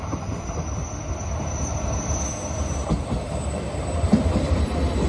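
JR East E721 series 0 electric train pulling into the station, its wheel-on-rail rumble growing steadily louder as it nears. A thin high whine sounds through the first half, and clacks from the wheels crossing rail joints come in the second half.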